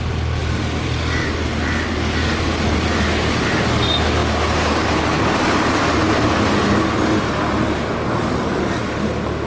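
Road traffic: a motor vehicle's engine running with a steady low hum, the noise swelling to its loudest about six or six and a half seconds in and then easing off, as of a vehicle passing on the road.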